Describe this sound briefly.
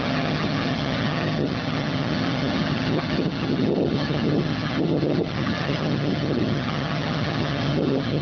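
Shannon Solo remote-control loader's engine running steadily while it drives an Augertorque 1200 hydraulic earth auger boring a post hole.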